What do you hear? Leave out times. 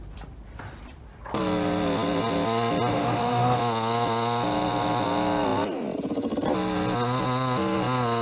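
Chainsaw cutting through a log on a sawbuck, its engine pitch wavering up and down under load, with two brief dips as it eases off. Before it starts there are a few light knocks.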